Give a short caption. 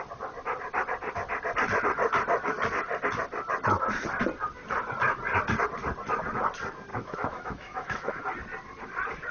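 A dog panting close to the microphone.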